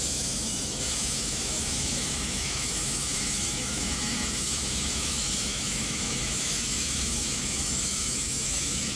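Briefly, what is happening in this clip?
Steady noise of running sheet-metal workshop machinery, a continuous rumble with hiss, and no distinct strikes.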